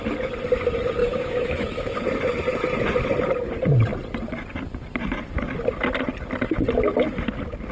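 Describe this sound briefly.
Muffled underwater sound of a diver breathing straight from a scuba tank valve with his hand cupped over it, air gurgling and bubbling out.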